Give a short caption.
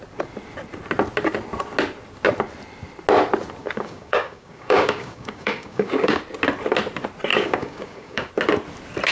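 Irregular plastic clicks, creaks and knocks as the two clipped-together halves of a Hotpoint washing machine's plastic soap dispenser box are prised apart.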